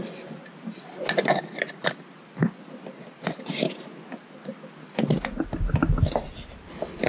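Scattered plastic clicks and knocks from 3D-printed PETG fan-duct parts being handled and pressed together in a tight fit.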